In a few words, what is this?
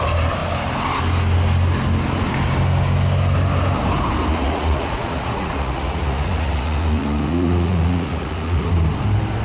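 car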